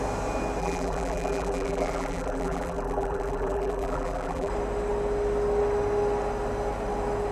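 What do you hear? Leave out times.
Cast stretch film production line running: a steady machine drone with a constant hum.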